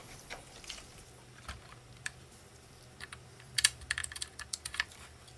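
Light, scattered clicks and taps of gloved fingers handling small components on a CD player's circuit board as an old electrolytic capacitor is lifted out. A quick run of sharper clicks comes a little past the middle.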